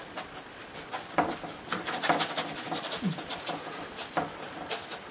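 Acrylic paint being scrubbed onto a painting board in quick, scratchy rubbing strokes, busiest from about one and a half seconds in.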